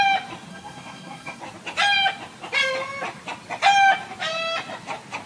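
Chickens calling: five short, pitched clucking calls at uneven intervals.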